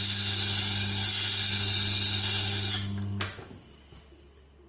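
Steel woodturning scraper ground against the turning stone of a Tormek sharpening machine: a steady grating hiss over the machine's motor hum, as the heel of the scraper's bevel is ground away. The grinding stops about three seconds in and the hum cuts off soon after, leaving only faint room tone.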